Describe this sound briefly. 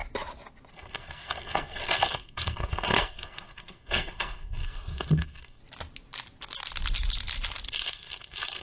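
Silver foil wrappers of Finest baseball card packs crinkling and being torn open by hand, in irregular bursts of rustling.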